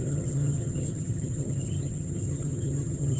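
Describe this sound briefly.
Insects droning in one steady, unbroken high tone, with faint scattered chirps and a low steady rumble beneath.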